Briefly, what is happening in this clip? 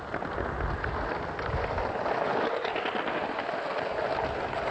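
Skateboard wheels rolling over concrete paving slabs, a rough rumble that swells and fades as riders pass, with a few sharp clacks of boards striking the ground.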